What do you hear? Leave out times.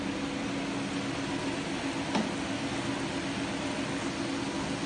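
Cigarette packaging machinery with an FS SHARK 500 stacker running: a steady machine noise with a constant hum and a few faint light clicks.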